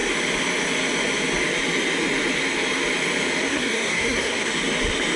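Steady hiss of a LEXIVON LX-770 butane soldering iron burning at full gas on its highest setting.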